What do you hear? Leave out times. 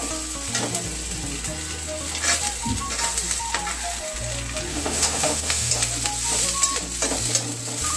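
Food frying in hot oil in a pan.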